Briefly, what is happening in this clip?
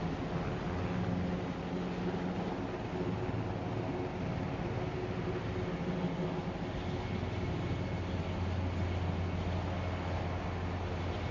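Eurocopter AS332 Super Puma's four-bladed main rotor and twin turbine engines running at close range.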